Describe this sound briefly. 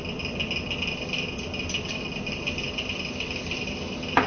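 Steady hum and hiss of running lab equipment.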